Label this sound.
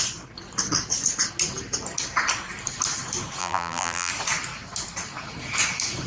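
clicks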